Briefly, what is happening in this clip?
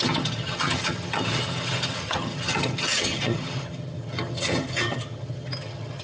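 Scattered metal clicks and clanks as the bolts of an underbody skid plate are undone and the plate section is let down.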